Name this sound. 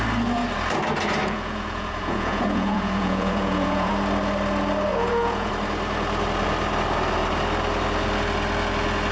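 backhoe engine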